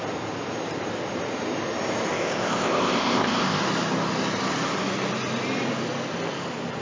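Street traffic noise: a passing vehicle rises to a peak about three seconds in and fades away again.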